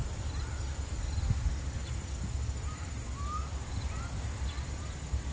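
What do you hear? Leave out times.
Countryside ambience: a few short rising bird chirps and a steady high insect drone over a low rumble.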